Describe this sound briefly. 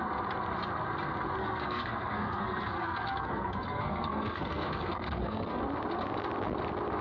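Rover SD1 rally car's V8 engine heard from inside the cabin, revving up and falling back repeatedly under hard driving.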